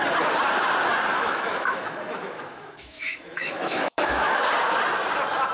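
Canned audience laughter. It is cut off abruptly for an instant about three and a half seconds in, then resumes.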